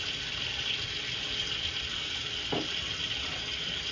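Water running steadily from a faucet into a stainless-steel sink as a newborn's head is rinsed under the stream. One short sharp sound about two-thirds of the way through.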